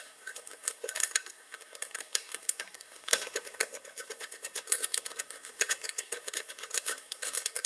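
A thin steel Bogota rake rocked up and down in the paracentric keyway of a multi-shearline pin-tumbler lock under light tension, its pins clicking rapidly and continuously. This is a random raking attack that has not yet set the pins at either shear line.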